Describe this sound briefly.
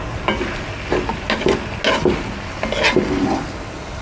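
Beef chunks and onions sizzling as they sear in a cast-iron Dutch oven.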